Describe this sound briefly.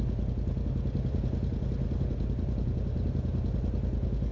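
Side-by-side UTV engine idling steadily close by, a constant low rumble with no revving.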